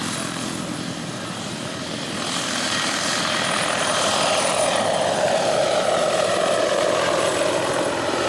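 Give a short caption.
Turbine-powered scale model H120 Colibri helicopter in flight: a steady high turbine whine over the rotor noise.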